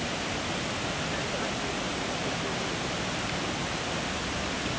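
Steady rushing of flowing water, an even unchanging hiss.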